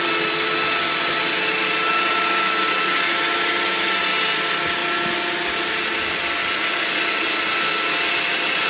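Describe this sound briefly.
Handheld electric drill spinning a drum-fed drain-cleaning cable, running steadily with a few held motor tones as the cable works through a clogged kitchen sink drain.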